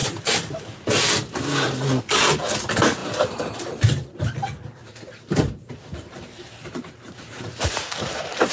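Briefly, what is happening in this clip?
Handling noise from a phone's microphone: irregular rubbing, scraping and clicks as the phone is moved about and brushes against shirt fabric.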